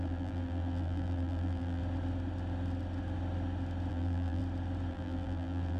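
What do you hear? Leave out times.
Cessna's piston engine and propeller running steadily in flight, a loud even hum heard from inside the cabin.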